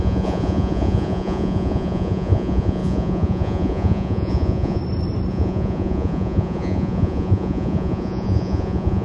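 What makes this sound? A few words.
subway train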